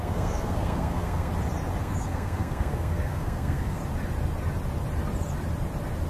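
A steady low rumble of ambient noise with a few faint, brief high-pitched chirps scattered through it.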